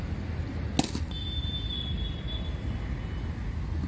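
A single sharp crack about a second in, the cricket bat striking the ball just after the delivery, over a steady low rumble. A faint high steady tone follows for about a second and a half.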